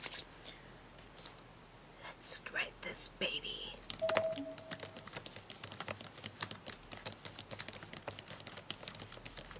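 Fast typing on a computer keyboard: a dense, irregular run of key clicks that starts about halfway in and carries on steadily.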